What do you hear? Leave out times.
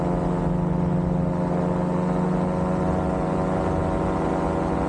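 Paramotor trike's engine and propeller running steadily in flight.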